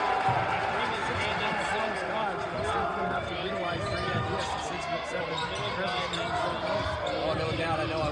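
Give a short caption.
Gym crowd noise during a basketball game: spectators yelling and calling out, with a basketball bouncing on the hardwood floor.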